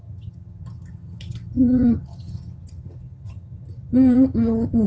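Soft chewing and small wet mouth clicks from people eating, over a low steady hum. Twice a short voiced sound cuts in, a brief one about one and a half seconds in and a longer one from a woman about four seconds in.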